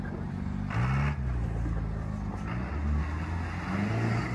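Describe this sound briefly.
Off-road 4x4 engine revving up and down hard under load.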